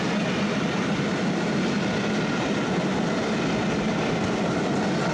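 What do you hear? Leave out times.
Railway passenger coaches running past at speed close by: a loud, steady rumble and rattle of steel wheels on the rails.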